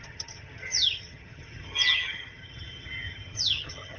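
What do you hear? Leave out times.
A bird calling.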